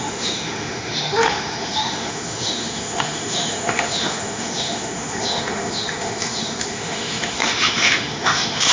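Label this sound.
ambience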